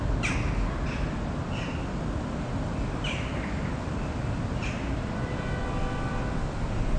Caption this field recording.
Ambience 7 o'clock. Sorry for the wind.